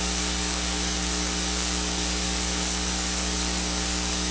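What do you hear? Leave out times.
Steady electrical mains hum with a stack of overtones over a constant hiss, unchanging throughout.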